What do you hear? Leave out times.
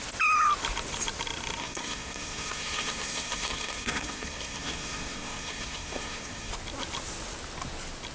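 Three-week-old Siamese kittens mewing.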